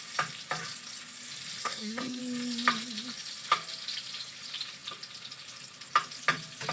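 Garlic and onion sizzling as they sauté in oil in a wok on a gas burner, with a utensil stirring and clicking against the pan at irregular intervals. A brief low tone sounds about one and a half seconds in.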